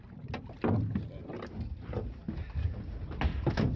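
Knocks, thumps and splashing as a large gaffed halibut is hauled out of the water and over the side into the boat, the loudest thump about a second in, over a low wind rumble on the microphone.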